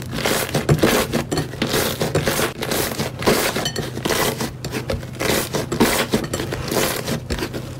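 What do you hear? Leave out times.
Thick blue slime being squeezed and kneaded by hand in a glass bowl, giving a dense, uneven run of crackling pops and squelching clicks as air pockets burst.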